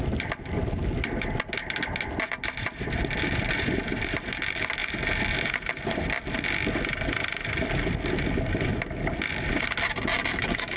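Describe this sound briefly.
Iceboat sliding fast over lake ice: a continuous grinding hiss from the runners with many quick clicks and rattles from the boat, heard from on board.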